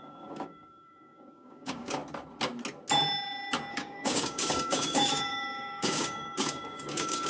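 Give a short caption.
Gottlieb Airport electromechanical pinball machine in play.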